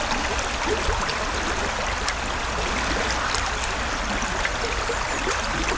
outside te borders of the town, at the river
Vilniaus miesto savivaldybė, Vilniaus apskritis, Lietuva, 19 October 2019, ~14:00